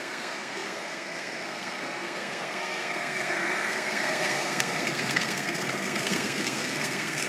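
Radio-controlled Tamiya King Hauler truck towing a draw-bar road train of trailers over a concrete floor: electric drive and gearbox whine with the wheels rolling, getting louder from about two and a half seconds in as the rig passes close by.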